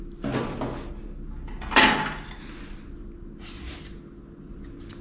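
Thumps and rustles of a small dog moving on a grooming table, the loudest a sudden one about two seconds in. Near the end come a few quick snips of grooming scissors.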